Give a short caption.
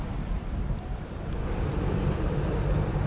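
Steady street traffic noise.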